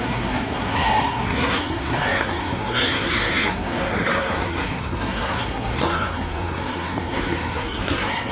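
Steady high-pitched insect chorus, a constant buzz, with a few brief faint chirps and rustles over it; it cuts off suddenly near the end.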